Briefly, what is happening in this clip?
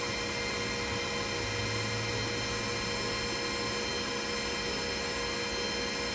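Glowforge laser engraver running as it engraves a wooden piece: a steady mechanical whir with several constant whining tones that hold unchanged throughout.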